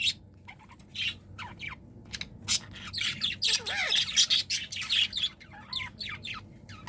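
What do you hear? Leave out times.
Pet budgerigars chirping and chattering in a cage in quick, broken runs of high notes with short pauses.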